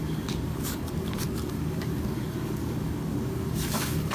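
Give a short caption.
Slime being stretched and squashed by hand, giving faint soft squishing and crackling sounds now and then over a low steady hum.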